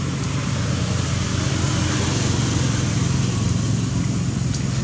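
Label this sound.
vehicle engine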